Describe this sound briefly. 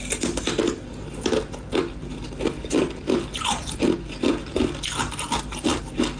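Thin shell of clear ice being cracked and snapped off with the fingers, and pieces of hard ice crunched between the teeth.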